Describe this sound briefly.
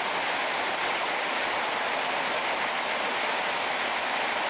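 Heavy rain pouring down steadily in a hard downpour, a constant dense hiss.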